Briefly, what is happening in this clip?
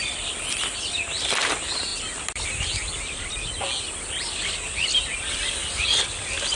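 Dry wooden sticks knocking and cracking as they are handled and gathered: a dozen or so sharp, scattered knocks.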